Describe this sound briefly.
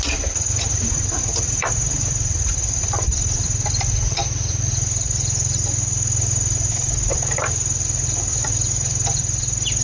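Outdoor farmyard ambience.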